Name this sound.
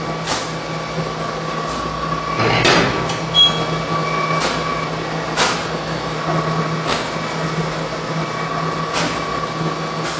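steel tubing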